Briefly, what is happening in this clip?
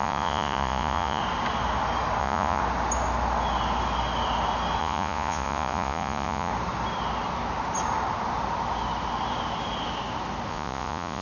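Rural outdoor ambience.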